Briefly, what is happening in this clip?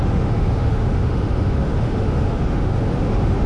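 Single-engine Cessna's piston engine and propeller running steadily, heard inside the cabin.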